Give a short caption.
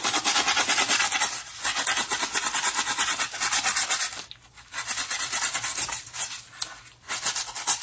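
Scrub Daddy sponge scrubbing corrosion off the threaded end of a kitchen faucet's pull-out spray head, in quick back-and-forth bouts broken by short pauses.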